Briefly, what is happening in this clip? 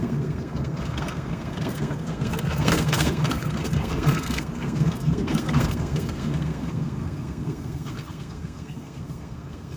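Car engine and road noise heard from inside the cabin while driving, a steady low drone.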